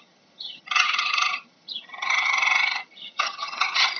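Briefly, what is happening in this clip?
Puma calling: four short, high-pitched calls with gaps between them, the last one longer and fading out.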